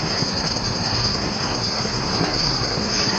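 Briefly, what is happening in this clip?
Crickets chirping in a faint, steady, high-pitched chorus of fast, even pulses.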